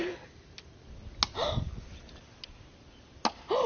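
Clods of wet mud thrown onto a mudflat, landing with a few sharp smacks and a dull thud; the loudest comes about one and a half seconds in. Short wordless voice exclamations, sliding in pitch, come at the start, midway and near the end.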